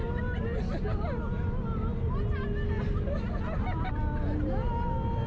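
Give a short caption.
Many voices talking, laughing and calling out at once inside a crowded bus, over the steady low rumble of the moving bus.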